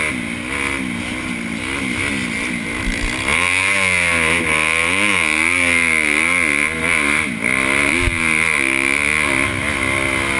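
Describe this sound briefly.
Honda CRF250 motocross bike's single-cylinder four-stroke engine through a Yoshimura exhaust, racing hard: the revs climb and drop again and again with throttle and gear changes.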